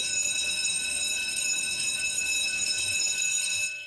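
Electric school bell ringing steadily in one continuous, unbroken high metallic ring, stopping abruptly at the end.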